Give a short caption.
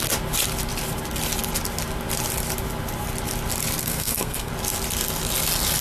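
Thin plastic bag crinkling and rustling as plaster casting powder is shaken out of it into a silicone bowl.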